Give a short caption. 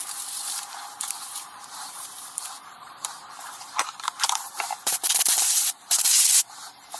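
Hand-sanding a carved poplar lure blank with a sanding sponge.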